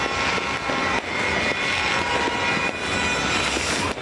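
Many fireworks going off at once: bangs and crackle run together into a loud, steady rumble, with sharper single reports standing out now and then.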